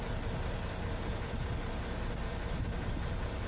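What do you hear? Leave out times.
Diesel engine of a truck-mounted mobile crane running steadily while the crane swings a suspended mobile home on its hook, with a few louder low swells.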